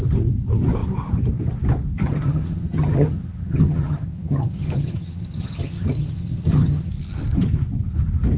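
Low, uneven wind rumble on the camera microphone, with a person's heavy breathing and short handling noises.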